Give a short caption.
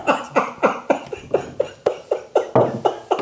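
A voice giving a long, rhythmic cackle.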